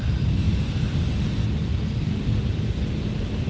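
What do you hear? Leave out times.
Steady low rumble of wind on the microphone, with no distinct events.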